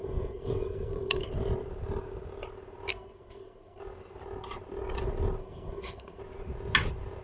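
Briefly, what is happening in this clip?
Close-miked eating sounds: irregular wet clicks of chewing, with a metal spoon tapping and scraping against the dish, over a steady low hum.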